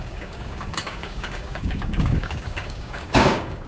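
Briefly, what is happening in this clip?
Rain falling, with many small drops ticking and a low rumble of wind on the microphone.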